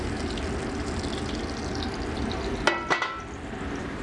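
Steady frying sizzle from a hot, oiled cast iron skillet. About three seconds in come two sharp metallic clanks close together, with a short ring, as the skillet is set back down on the gas stove's iron grate.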